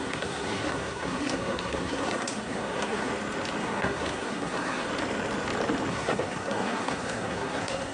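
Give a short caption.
Model goods train running on the layout: the model NER class 398 locomotive's small motor and gears whirring steadily, with the wagons' wheels clicking irregularly over rail joints and pointwork.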